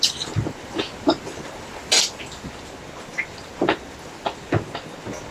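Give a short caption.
Eating sounds at a meal of rice and curry: scattered short clicks and smacks of chewing and of a spoon and small bowl against dishes.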